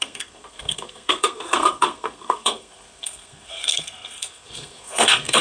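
Aluminium pressure cooker lid being unlocked and lifted off: a run of light metal clicks and scrapes, with a louder clatter near the end.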